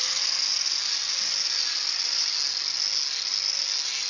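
Electric angle grinder with an abrasive disc running at full speed, grinding down a cow's hoof to trim it. It gives a steady high whine over a grinding hiss.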